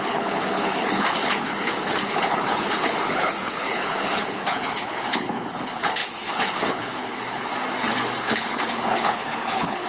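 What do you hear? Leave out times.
Automated side-loader garbage truck at work: the engine runs steadily while the hydraulic arm grips, lifts and dumps wheeled garbage carts, with repeated irregular knocks and clatter from the carts and arm.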